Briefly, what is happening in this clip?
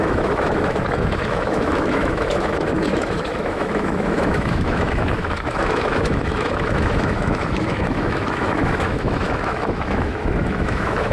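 Mountain bike riding over a rough, loose-stone track: continuous rumble and rattle of the tyres and bike over the stones, with scattered small knocks and wind on the microphone.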